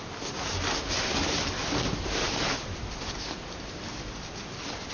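Cotton wax print fabric rustling as it is bunched and handled while elastic on a safety pin is pushed through the waistband casing. Soft, brushing rustles in the first half, quieter towards the end.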